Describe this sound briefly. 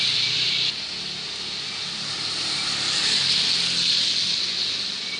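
Steady rain falling on a wet road, with motorbikes and cars passing and their tyres hissing through the water.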